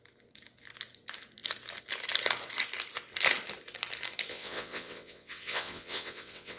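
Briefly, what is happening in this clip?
Foil wrapper of a Magic.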